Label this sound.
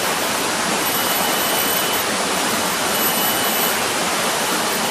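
stream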